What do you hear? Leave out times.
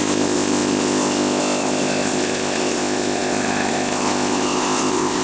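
1982 Honda XL125S dirt bike with a Honda ATC200S three-wheeler's single-cylinder four-stroke engine running under load as the bike churns through a muddy pond.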